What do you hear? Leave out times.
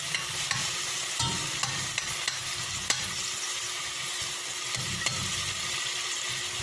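Diced garlic, onion and tomato sizzling in oil in a stainless steel pot, with a metal ladle scraping the bottom as it stirs and now and then clinking against the pot.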